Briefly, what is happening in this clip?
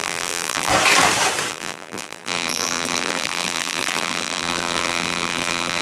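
Busy bakery workroom sound: background voices over a steady hum, with scattered sharp clicks and knocks.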